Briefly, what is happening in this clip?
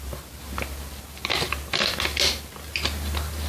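Foil drink-mix sachet crinkling and crackling as it is squeezed and tipped over a mug to shake the powder out. It comes in irregular bursts of crackles, with a faint steady low hum underneath.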